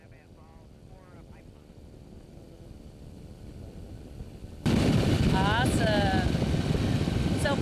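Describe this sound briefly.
Microlight trike's engine and pusher propeller running steadily in flight, with wind rush, loud in stretches that cut in and out abruptly. Quieter passages in between hold a faint wavering voice-like sound.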